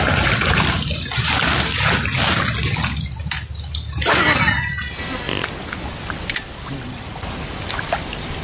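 Light, irregular splashing and rustle at the surface of a weedy pond, with one louder splash about four seconds in, then only a soft steady hiss.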